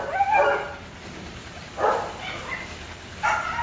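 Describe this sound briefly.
Dogs barking and yipping in repeated bouts with short lulls between them.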